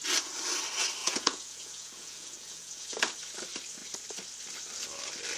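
A cardboard shipping box being handled and torn open by hand: crinkling and rustling of cardboard and packing material, with a few sharp snaps, the loudest about a second in and another about two and a half seconds in.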